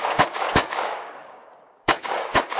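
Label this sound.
pistol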